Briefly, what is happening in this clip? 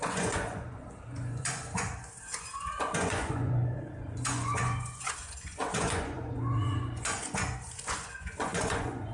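High-speed pouch packing machine running in a repeating cycle.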